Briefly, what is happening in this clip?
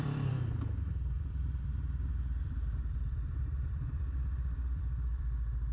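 Sport motorcycle engine pulling away.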